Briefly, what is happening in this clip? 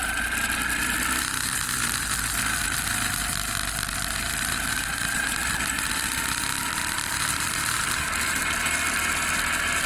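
Go-kart engine heard from on board, its pitch rising and falling again and again as the kart speeds up and slows through the laps, over a low rumble.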